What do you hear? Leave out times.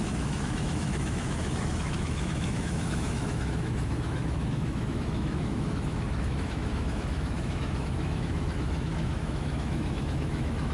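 Diesel engine of a Moskva-type river pleasure boat running steadily as the boat gets under way: a loud, even, low drone.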